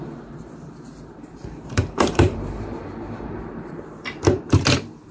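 Short sharp clicks and taps as fabric strips are handled and positioned on a sewing machine's bed under the presser foot: a group of three about one and a half seconds in and another of four around four seconds in, with the machine not yet running.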